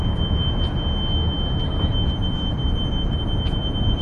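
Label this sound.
squeal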